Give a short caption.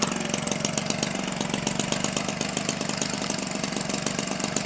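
Homelite 25cc two-stroke string-trimmer engine, converted for an RC airplane with an 18x6 propeller and a gutted Homelite 30cc muffler, hand-started by flipping the propeller.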